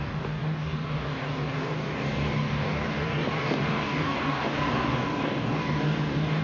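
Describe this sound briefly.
Jeep Wrangler engine running at low revs as it crawls up a rutted dirt trail.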